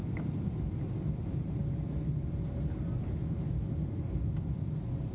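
Steady low rumble of cabin noise inside a Boeing 777-300ER on short final approach: engine and airflow noise heard from a window seat over the wing. A faint steady whine runs under it from about one and a half seconds in.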